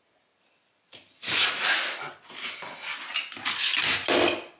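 Cut pieces of luxury vinyl tile being handled and set down on a vinyl tile floor: scraping and clattering from about one and a half seconds in, with a louder knock near the end.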